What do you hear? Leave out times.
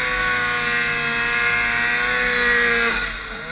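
Turbocharged Arctic Cat snowmobile engine pulling through deep powder snow, its pitch rising and falling again and again as the throttle is worked.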